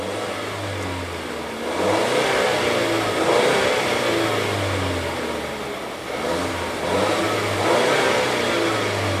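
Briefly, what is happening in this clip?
2016 Volvo XC90's 2.0-litre supercharged and turbocharged inline-four, in Park, revved over and over in quick blips.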